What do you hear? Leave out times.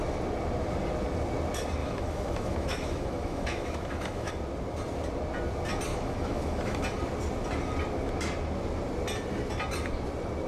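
Busy kitchen clatter: a steady background rumble with many short clicks and clinks scattered throughout.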